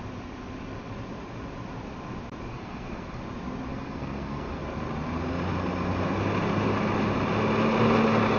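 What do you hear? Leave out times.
Personal watercraft engine driving a Flyboard through its hose.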